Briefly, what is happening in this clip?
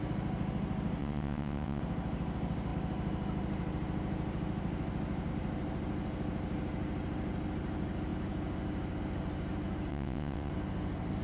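Aquarium pump running with a steady low hum.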